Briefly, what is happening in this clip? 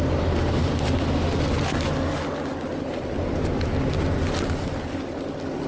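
Steady drone of drilling-rig machinery running, with a low hum and a few scattered knocks.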